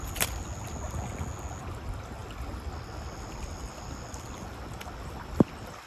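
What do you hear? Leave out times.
Shallow stream trickling faintly under a low rumble, with a few light clicks.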